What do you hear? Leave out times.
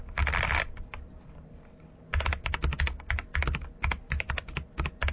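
Typing on an Epomaker Feker JJK84 75% mechanical keyboard fitted with Akko Jelly Sponge tactile switches and XDA-profile keycaps.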